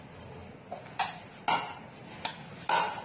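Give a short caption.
Play dough kneaded by hand in a bowl.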